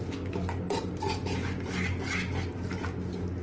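A wire whisk scraping and clinking against an aluminium pot in repeated stirring strokes as it mixes a thick spice-and-yogurt marinade. There is one sharper clink about half a second in.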